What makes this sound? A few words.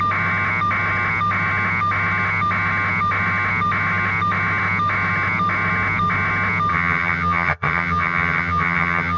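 line noise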